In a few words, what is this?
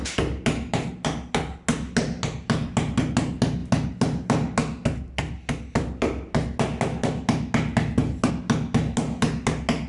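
meat pounder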